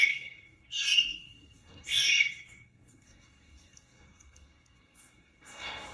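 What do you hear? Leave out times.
Senegal parrot squawking.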